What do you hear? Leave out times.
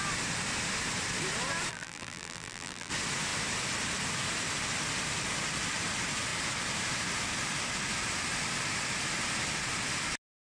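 Elephant Falls, a tiered cascade over dark rock, rushing loudly and steadily.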